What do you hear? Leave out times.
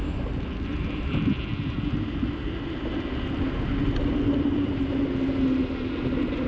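Steady rumble and rushing noise of riding a bicycle along a paved path: tyres rolling and air passing the microphone.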